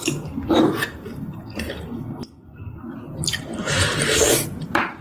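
Close-up mouth sounds of eating: wet chewing, then a longer slurp of spicy soup broth from a spoon about three and a half seconds in.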